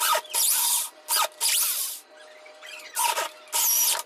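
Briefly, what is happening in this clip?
Corded electric drill boring holes into a mahogany gunstock blank: a steady motor whine with about a dozen short, harsh cutting bursts as the bit is pushed into the wood.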